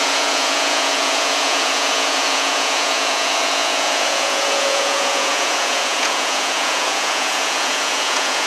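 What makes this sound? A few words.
motor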